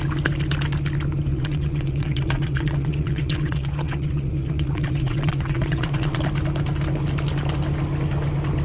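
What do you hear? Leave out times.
Light splashing and dripping of a swan dabbling at the water's surface.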